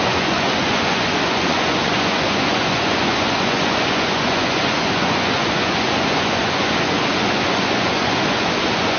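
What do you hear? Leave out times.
A broad, low waterfall and its rapids pouring over boulders: a steady, unbroken rush of water.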